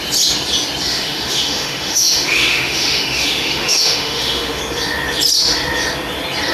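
Birds chirping, with a few short sharp calls every second and a half or so, over a steady background hiss.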